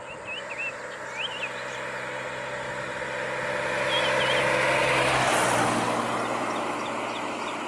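A light box truck driving past close by: its engine and tyres grow louder to a peak about five seconds in, then fade as it moves away. Birds chirp a few times.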